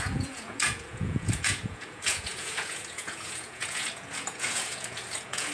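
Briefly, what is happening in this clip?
Snail shells clattering against each other and the metal pot as a metal ladle stirs them during stir-frying: a dense, continuous run of sharp shell clicks.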